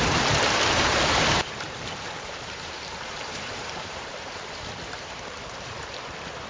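River water rushing over a riffle: loud for about two seconds, then cutting off abruptly to a quieter, steady flow.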